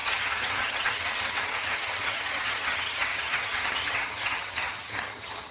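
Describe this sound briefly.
Congregation applauding in a large hall.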